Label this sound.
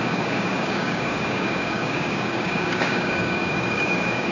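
machinery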